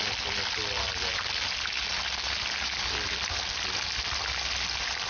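Whole fish deep-frying in hot oil in a pan: a steady sizzle dotted with small crackles and pops.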